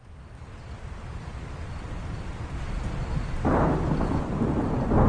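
Thunder rumbling low during a monsoon thunderstorm with rain, fading in, then two sharp cracks of close thunder, one about three and a half seconds in and another near the end, each breaking into a loud crackling rumble.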